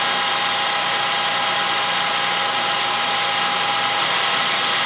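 Metal lathe running with a carbide insert facing the end of an O1 tool steel bar in the chuck: a steady cutting hiss over the machine's constant whine.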